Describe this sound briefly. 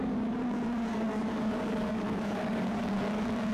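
A pack of winged minisprint race cars running flat out around a dirt oval, many engines overlapping in a continuous, wavering drone that swells and fades as the field passes.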